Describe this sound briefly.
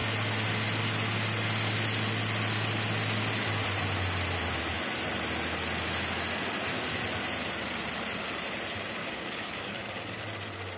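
Farmall 806 tractor's six-cylinder engine running at a steady speed, heard up close from the operator's platform.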